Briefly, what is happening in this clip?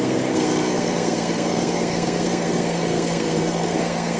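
Kisan Kraft two-stroke chainsaw engine running.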